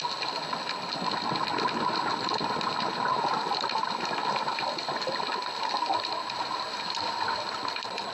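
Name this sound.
diver bubbles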